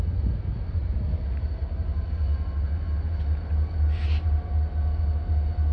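Steady low rumble of two diesel yard locomotives shoving a cut of freight cars, heard from afar, with a faint drawn-out tone joining about a second in.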